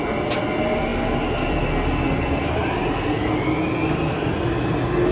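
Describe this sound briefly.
Tokyu 5000 series electric train running, heard from inside the passenger car: the inverter-driven traction motors whine in several tones that climb in pitch as the train gathers speed, over a steady rumble of wheels on rail.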